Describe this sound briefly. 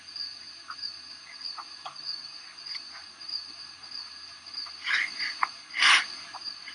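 Crickets chirping steadily in a quiet night.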